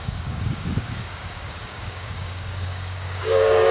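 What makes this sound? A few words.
steam whistle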